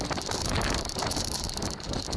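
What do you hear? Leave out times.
Kite buggy rolling over sand and rough ground, its wheels and frame rumbling and rattling with many small knocks, while wind buffets the microphone.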